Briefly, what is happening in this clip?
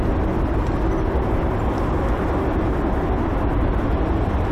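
Boeing 747-400's four Pratt & Whitney PW4056 turbofans at taxi power, a low rumble with a steady hum.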